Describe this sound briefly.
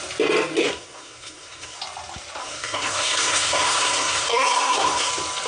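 Freshly added sliced onions sizzling in hot ghee in a steel pot, stirred with a spatula that scrapes and knocks against the pot.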